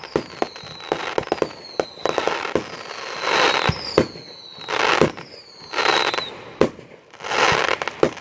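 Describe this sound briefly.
Backyard consumer fireworks finale: aerial shells fired in rapid succession from one spot, with sharp bangs, dense crackling, and a string of whistles that fall in pitch.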